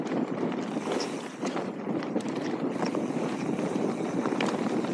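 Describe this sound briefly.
Mountain bike riding over a dirt track.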